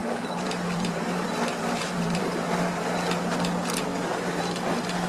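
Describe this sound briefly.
A boat's motor running at a steady low hum.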